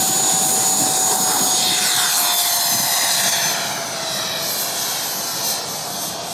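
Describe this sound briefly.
Electric ducted fan (9-blade 80 mm fan on an inrunner motor) of a Freewing Gripen RC jet, spooling up with a rising whine for takeoff. It is loudest.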